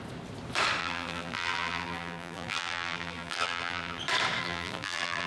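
Indoor field hockey sticks striking the ball in a run of passes: six sharp clacks about a second apart, the first about half a second in, each ringing out in the sports hall's echo.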